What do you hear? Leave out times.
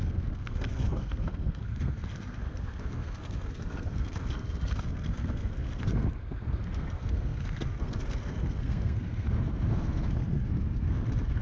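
Wind buffeting the microphone of a mountain biker's camera on an enduro descent, over the continuous rattle and clatter of the bike and tyres on rough trail.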